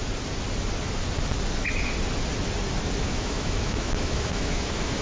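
A single short call of a great spotted woodpecker about one and a half seconds in, over a loud steady rushing noise of wind on the microphone.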